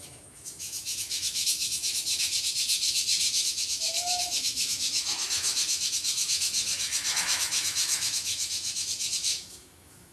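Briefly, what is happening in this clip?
Fast, scratchy rubbing on a part of a CNY embroidery machine under repair. It comes in two runs.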